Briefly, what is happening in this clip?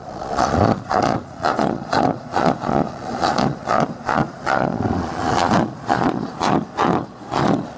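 Scania R620 V8 truck engine through its side exhaust pipe.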